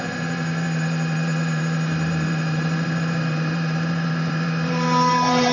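6090 CNC router running a G-code program: the spindle spins a small carving tool while the motors move the head, giving a steady whine of several tones. About five seconds in it gets louder and hissier as the tool starts cutting into the wooden board.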